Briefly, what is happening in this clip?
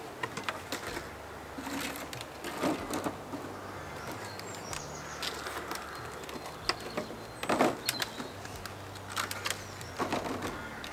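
Thin plastic seed trays and clear plastic propagator lids being handled, stacked and set down, giving repeated light clatters and crinkles. Birds, among them a pigeon cooing, call in the background.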